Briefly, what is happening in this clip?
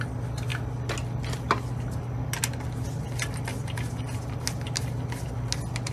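Scattered light clicks and ticks of a screwdriver turning a small screw into a toy locomotive's metal chassis, over a steady low hum.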